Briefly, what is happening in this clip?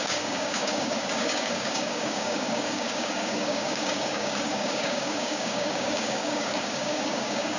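Tomato wedges cooking in a saucepan on a gas hob: a steady hiss.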